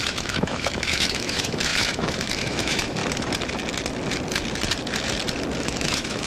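Wood fire crackling in a clay brazier: irregular pops and snaps over a steady hiss.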